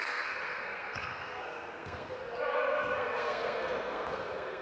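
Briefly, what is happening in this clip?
Futsal ball kicks in a large, echoing sports hall: sharp ball strikes.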